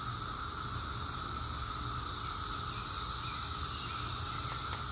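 Chorus of cicadas: a steady, unbroken high-pitched drone with a fainter, lower band beneath it.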